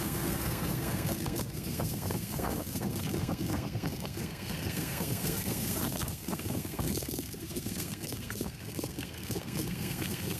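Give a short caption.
Mountain bike being ridden over a dirt and gravel trail: a steady rumble of tyres and wind buffeting the microphone, broken by frequent short knocks and rattles as the bike goes over bumps.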